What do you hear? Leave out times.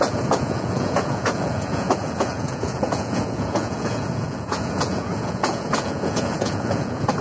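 Passenger train running along the track, heard from a coach window of the moving train: a steady rumble with frequent sharp clicks of the wheels passing over rail joints.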